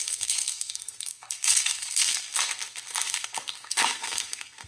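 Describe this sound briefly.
Foil wrapper of a Panini Mosaic basketball card pack being torn open and crinkled by hand.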